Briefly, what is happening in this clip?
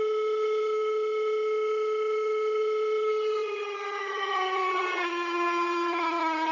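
Civil defense warning siren sounding one long, loud steady tone.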